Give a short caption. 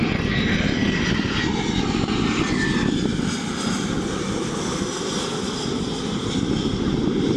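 Airliner passing close, its engines giving a loud, steady rush with whining tones that slide in pitch.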